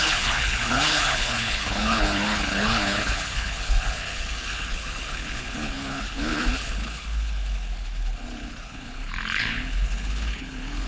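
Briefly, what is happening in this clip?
Dirt bike engine revving hard up and down with the throttle as the bike is ridden fast over a dirt track, close to the microphone with wind noise.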